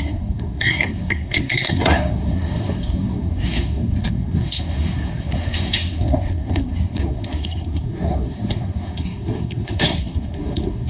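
Small metallic clicks and scrapes of a screwdriver working a coil spring into an automatic locker inside a differential carrier, with one sharp click just under two seconds in, over a low steady hum.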